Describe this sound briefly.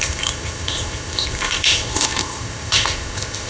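Scattered sticky clicks and crackles of wet slime and glue being worked by hand in a glass bowl, as glue is squeezed from plastic piping bags and a fingertip drags through the swirls.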